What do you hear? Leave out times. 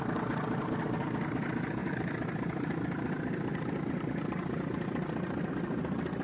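Diesel engines of a large river passenger launch running steadily under way at about 600 rpm, a loud, even drone from the exhaust stacks on deck.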